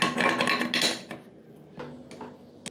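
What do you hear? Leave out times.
Steel gearshift parts of a Honda CBR250 MC22 four-cylinder engine clinking and knocking against each other and the aluminium crankcase as they are handled and fitted.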